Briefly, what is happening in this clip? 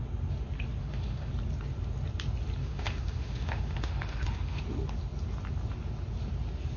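Fizzy citrus soda poured from an aluminium can into a tumbler.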